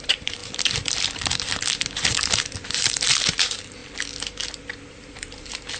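Plastic snack wrapper crinkling and rustling in someone's hands, dense for the first three and a half seconds, then thinning to scattered faint crackles.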